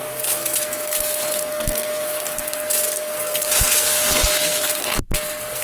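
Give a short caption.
Shark upright vacuum cleaner running steadily over carpet, with a constant motor whine.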